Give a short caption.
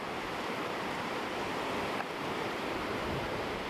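Surf breaking and washing up a sandy beach: a steady, fairly loud rushing of waves.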